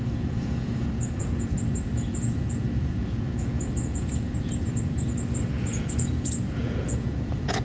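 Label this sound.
knife scraping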